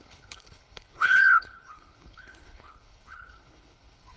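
Bull elk bugling during the rut: a loud, high whistling call about a second in that rises and falls. Several shorter, fainter calls follow, each sliding down in pitch.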